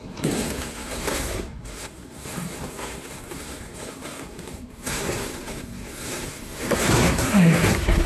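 Black plastic garbage bag rustling and crinkling as it is tied shut and lifted, getting louder about four and a half seconds in.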